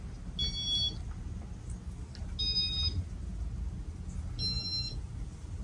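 Casablanca Stealth ceiling fan's control beeping three times, one short multi-tone beep about every two seconds, faint over a low steady hum.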